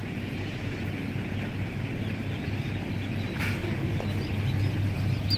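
Newly hatched ducklings peeping, a few short high cheeps that come thicker near the end, over a steady machine hum.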